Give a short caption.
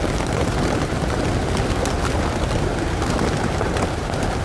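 A large flock of pigeons cooing together in a steady murmur, with many short clicks and wing flaps scattered through it and a low rumble underneath.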